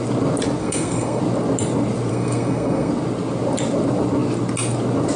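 Metal fork clinking and scraping against a plate of food: a handful of short, sharp ticks, the loudest near the end.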